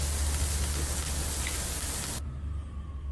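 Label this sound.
hiss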